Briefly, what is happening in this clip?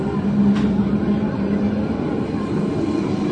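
Phoenix Rising inverted roller coaster train, heard from a seat on board, rolling out of the station and onto the lift hill.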